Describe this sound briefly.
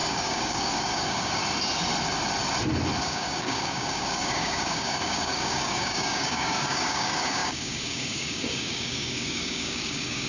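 Steelco VS6/2 steam sterilizer running steadily with its vacuum pump drawing the chamber down during a test cycle.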